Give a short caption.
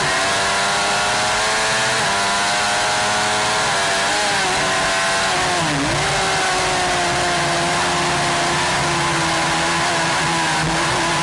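On-board sound of a Suzuki GSX-R600 racing motorcycle's inline-four engine at high revs, with wind rush.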